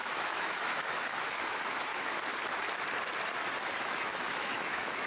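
Large audience applauding steadily, a dense and even clapping that holds at one level throughout.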